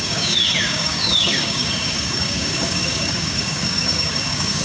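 Two short, high-pitched animal calls, each falling in pitch, over a steady low rumble.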